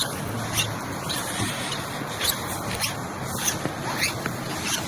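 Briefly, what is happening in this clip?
Footsteps crunching and squeaking in fresh snow at a steady walking pace, over a steady hiss.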